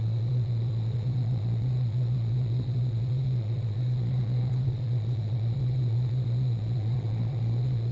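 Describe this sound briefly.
Cabin sound picked up by a car's dashcam while driving.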